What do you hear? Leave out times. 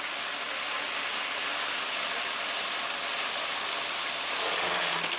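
Electric-motor-driven wood hammer mill running with a steady rushing noise.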